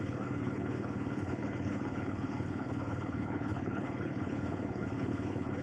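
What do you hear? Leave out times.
1965 Harley-Davidson XLCH Sportster's 900 Ironhead V-twin running under way, with the clacking valvetrain typical of this engine.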